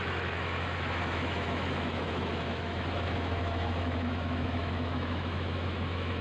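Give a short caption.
Diesel engine of a Powertrac Euro 55 tractor running steadily under load as it drives a rotavator through a flooded paddy field.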